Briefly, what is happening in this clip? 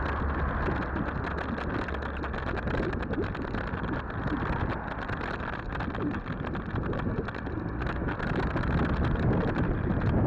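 Wind rushing and buffeting over the microphone of a camera riding along a cycle path, with rumble from the ride over the paving and passing car traffic.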